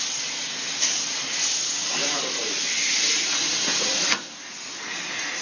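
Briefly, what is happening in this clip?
A steady high hiss with faint, indistinct voices under it.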